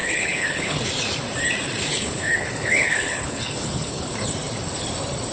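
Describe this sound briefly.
Forest ambience: a steady high insect drone like crickets.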